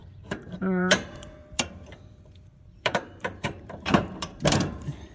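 Irregular sharp metal clicks and rattles from a riding mower's deck-hanger linkage as the deck retaining pin is worked loose, the clicks coming more often in the second half.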